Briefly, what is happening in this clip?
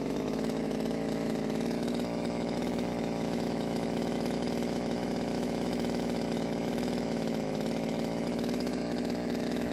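Demon CS-2500 top-handle two-stroke chainsaw engine running steadily after a brief first burst, not cutting, while its carburetor's T and L screws are being adjusted.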